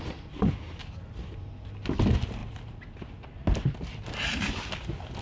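Heavy cardboard shipping boxes being moved and set down: three dull thumps, the loudest about two seconds in, then cardboard sliding with a rustling scrape near the end.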